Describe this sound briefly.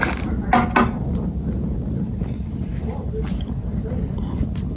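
Wood fire in a steel fire pit crackling.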